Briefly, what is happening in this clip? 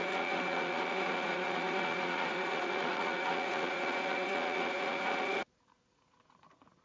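Electric mixer grinder running at full speed while grinding watermelon.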